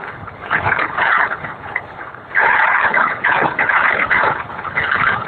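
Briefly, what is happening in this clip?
A child's small bicycle rolling along a paved path.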